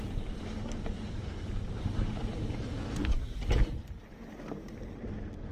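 Mountain bike rolling over a dirt trail: a steady low rumble of the tyres and the bike, with wind on the microphone. Two sharp knocks about three and a half seconds in, as the bike jolts over a bump or root.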